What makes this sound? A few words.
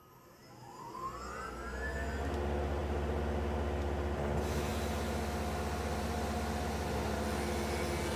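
CNC mill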